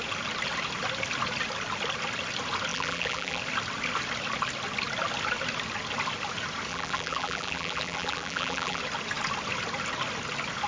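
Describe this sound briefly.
Steady sound of running, trickling water, even and unbroken throughout.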